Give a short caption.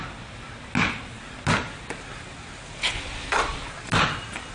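A basketball being dribbled on hard outdoor pavement.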